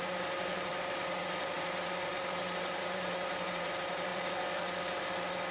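Toyota 7FGCU30 forklift's propane-fuelled engine idling, with no change in level. It is the hard-starting, rough-idling engine that smells of propane at the exhaust and is running rich, a fault the mechanic is tracing to the MAP sensor.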